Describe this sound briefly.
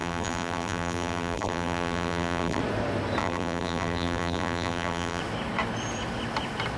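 Irregular sharp metal clicks and clinks of a wrench on the transmission cooler line fittings at the radiator, some in quick clusters with a brief ringing tone. The lines are being loosened so the radiator can come out.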